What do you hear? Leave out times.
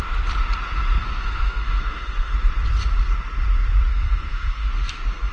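Wind rumbling on the microphone over water lapping against a paddleboard on calm sea, with a few faint clicks and a thin steady whine in the background.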